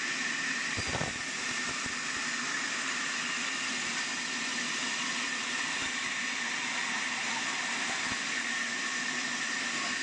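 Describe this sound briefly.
Horizontal band sawmill cutting through a large log, running steadily with a constant high whine over a hiss of sawdust.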